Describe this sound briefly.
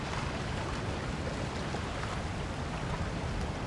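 Steady rushing noise of sea and wind around a ship at sea.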